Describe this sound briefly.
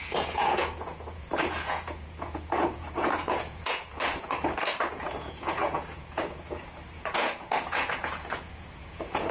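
Angle grinder with a grinding disc cutting through the plastic housing of a Kärcher pressure washer, its whine wavering up and down with the load.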